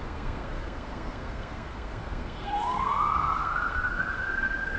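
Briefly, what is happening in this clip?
An emergency vehicle siren wails over the low rumble of city traffic.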